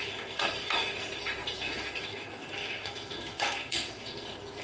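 Fries being laid into a ceramic serving dish with a fork and spatula, the utensils clinking sharply against the dish four times, in two pairs, over a faint steady hiss.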